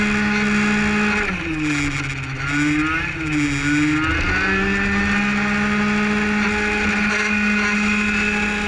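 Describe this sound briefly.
Malossi-kitted 50cc two-stroke racing scooter engine heard from onboard, held at high revs.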